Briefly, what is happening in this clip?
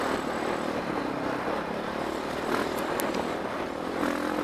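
Honda CRF450X single-cylinder four-stroke dirt bike engine running on the move, its pitch rising and falling with the throttle, with clatter from riding over rough ground.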